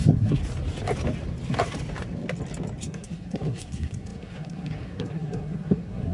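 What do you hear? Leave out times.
Car engine and tyre noise heard from inside the cabin at low speed, with frequent light rattling clicks.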